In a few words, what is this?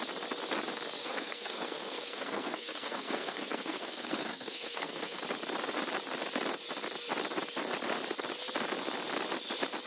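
sander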